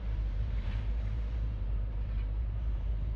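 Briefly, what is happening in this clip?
Diesel engine of a tracked excavator running with a steady low rumble.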